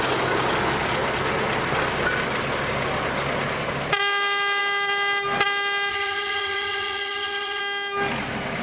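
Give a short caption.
Small narrow-gauge forest-railway diesel locomotives and a rail motor car running past on the track, a steady rumble of engines and wheels.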